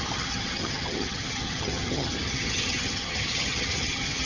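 Kitchen faucet running steadily, filling a stainless steel bowl with cold water.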